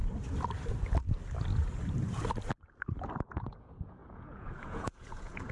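Sea water sloshing and splashing around an action camera held at the waterline by a swimmer. About three seconds in the sound drops suddenly and turns muffled, with scattered small clicks and splashes, until loud splashing returns near the end.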